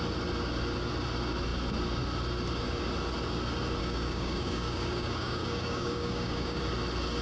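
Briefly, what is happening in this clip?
Steady droning machinery hum with a few held tones over a constant rushing noise, unchanging throughout.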